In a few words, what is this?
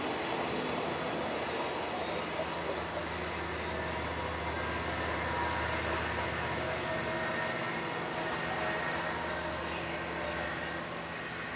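machinery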